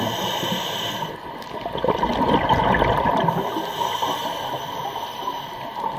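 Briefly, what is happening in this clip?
Scuba regulator breathing underwater.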